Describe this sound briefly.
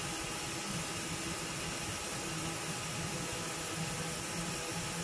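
Steady mechanical hum with a broad hiss from running shop machinery.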